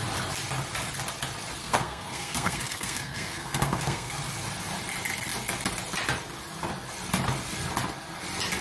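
Small electric drive and weapon motors of Hexbug BattleBots toy robots whirring, with a faint steady whine, broken by sharp plastic clacks and knocks as the bots hit each other.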